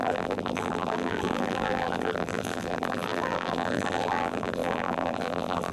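Overlapping chatter of many dinner guests talking at once, a steady babble of voices with no single speaker standing out.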